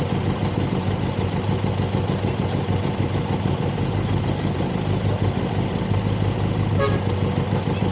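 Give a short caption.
Benelli TRK 502 X's parallel-twin engine idling steadily, heard up close from the bike.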